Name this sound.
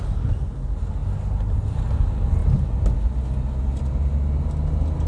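car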